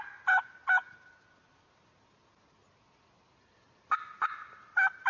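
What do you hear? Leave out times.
Turkey yelping: two series of loud, raspy yelps, about seven evenly spaced notes.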